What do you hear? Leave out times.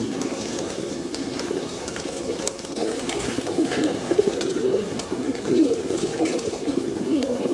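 Many domestic pigeons cooing at once, a continuous chorus of low overlapping coos that rise and fall.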